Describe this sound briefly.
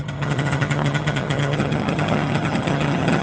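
Minarelli horizontal 50cc two-stroke scooter engine running on test.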